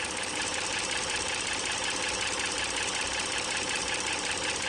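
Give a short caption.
2009 Dodge Journey's 3.5-litre V6 idling, with a steady rapid clicking, tapping in the valvetrain, which the owner is pretty sure comes from worn rocker arm assemblies under the intake manifold that no longer get enough oil. Heard with the microphone pressed right against the engine cover.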